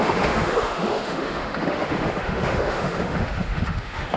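Wind buffeting the microphone in irregular gusts, over the wash of small waves along the shore.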